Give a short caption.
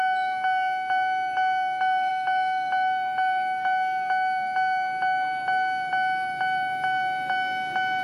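Railway level-crossing warning bell ringing: a single high ding struck over and over in a fast, even rhythm, the signal that the crossing is closed for an approaching train.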